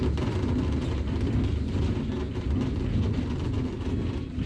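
City bus driving along, heard from inside: a steady low rumble of engine and road noise.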